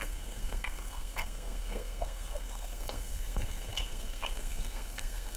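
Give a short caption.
Thin slices of beef sizzling on a small grill pan over a mini brazier's flame, with frequent irregular crackling pops from the fat. Chewing is heard at times.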